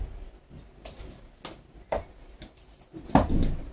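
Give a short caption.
Scattered light clicks and soft knocks of a camera sling strap being handled, its buckles and swivel-connector fittings tapping together.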